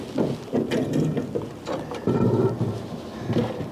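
Low thumps and rumbling from handling gear in an aluminium fishing boat while a hooked crappie is played and the landing net is picked up, loudest a little past the middle.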